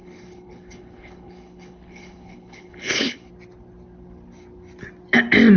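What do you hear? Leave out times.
A person sneezes.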